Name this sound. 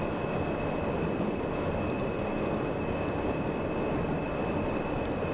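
subway train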